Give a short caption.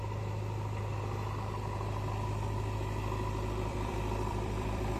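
JCB 3DX backhoe loader's diesel engine running as the machine drives and works its front loader bucket.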